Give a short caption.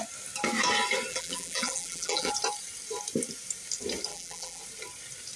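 A metal ladle scrapes and clinks against a pressure cooker as fried potato pieces are scooped out of hot oil, over a faint sizzle of the oil.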